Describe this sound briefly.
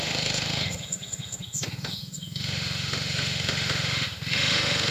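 Mini bike's small engine running at a distance.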